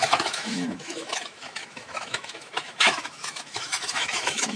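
Cardboard packaging and a plastic circular knitting machine handled by hand: scraping, rustling and small knocks, with one sharper knock about three seconds in.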